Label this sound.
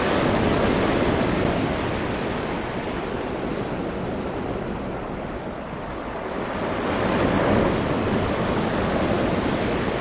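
ocean waves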